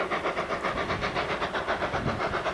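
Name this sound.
steam locomotive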